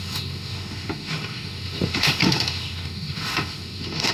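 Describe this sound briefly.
A few sharp knocks and clicks from hands handling the wooden frame, latch and wire mesh of a small chicken coop.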